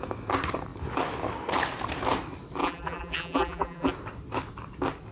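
Close-up chewing of a raw cucumber slice: crisp, wet crunches repeating about twice a second.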